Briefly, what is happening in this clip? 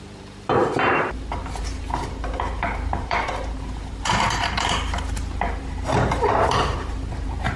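Steel pliers working rusty pins and linkage loose on a pressed-steel Tonka T6 toy bulldozer: irregular metal clinks, taps and short scrapes as the parts are gripped, pulled off and set down.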